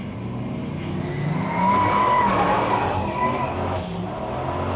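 Turbocharged LS1 V8 of a Holden WB ute running hard through a drift, with the tyres squealing as the car slides; the squeal swells to its loudest about two seconds in, then eases.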